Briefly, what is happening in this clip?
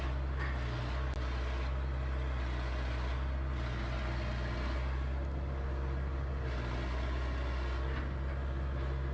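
Excavator diesel engine running steadily under load, heard from the operator's cab, as the bucket digs and strips topsoil, with occasional scraping from the bucket in the dirt.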